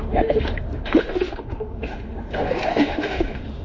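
Hooked snook thrashing at the surface beside the boat, splashing water in several bursts, the longest about two and a half seconds in.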